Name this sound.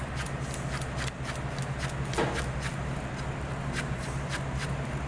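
kitchen knife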